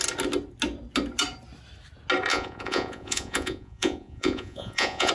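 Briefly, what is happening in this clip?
Ratcheting torque wrench clicking in short runs of quick metallic clicks as its ratchet is worked back and forth on the clutch pressure plate bolts, which are being tightened to 18 foot-pounds.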